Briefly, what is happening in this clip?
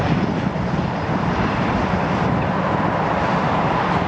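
Light twin-engine propeller aircraft on the runway, its piston engines giving a steady drone.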